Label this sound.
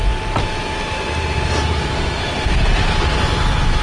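motorcycle engine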